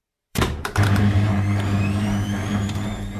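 A few clicks, then a front-loading washing machine starts about half a second in and runs with a steady low hum and a high whine rising in pitch.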